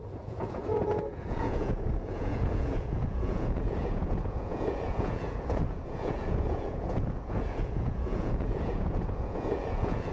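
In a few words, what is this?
freight train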